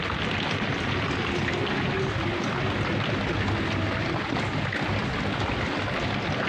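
Steady rain falling on a wet concrete rooftop, a dense patter of many small drop ticks.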